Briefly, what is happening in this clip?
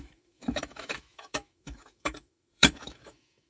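Small hand pick striking and prying at stone fill packed into a rock-cut shaft tomb: irregular knocks of metal on stone, some in quick clusters with short scrapes, and loose stones clattering.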